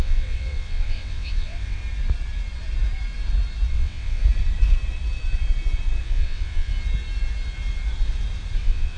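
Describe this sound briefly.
Low, uneven rumble of outdoor city background noise, with faint background voices.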